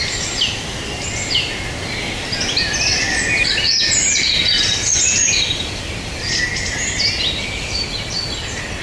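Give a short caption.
Several wild birds singing and calling at once: a dense chorus of overlapping high chirps and trills over a faint steady outdoor hiss.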